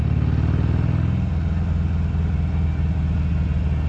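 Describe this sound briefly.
Harley-Davidson Sportster's air-cooled V-twin engine running loud and close.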